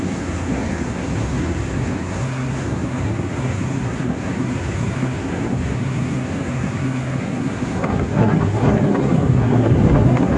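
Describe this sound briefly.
Fast motorboat's engines running steadily under way, a constant drone with a pulsing low hum.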